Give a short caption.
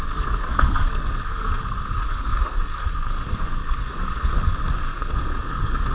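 Mountain bike rolling down a dirt singletrack: wind buffeting the bike-mounted camera's microphone and tyres on the trail make a steady low rumble, over a constant high buzz. Short rattles and clicks from the bike come a few times over bumps.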